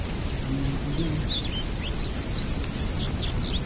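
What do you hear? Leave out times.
Small birds chirping in short, quick rising and falling notes over a steady low outdoor hiss.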